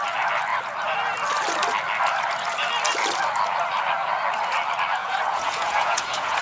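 A large colony of greater flamingos calling together: a dense, steady chatter of many overlapping goose-like honks.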